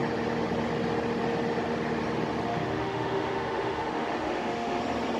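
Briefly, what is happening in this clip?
Mitsubishi diesel engine of a Kohler generator set running steadily, a constant droning hum with its cooling fan.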